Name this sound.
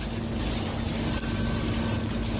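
air conditioner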